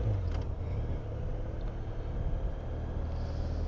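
Motorcycle engine running steadily while riding, a low steady hum under wind and road noise.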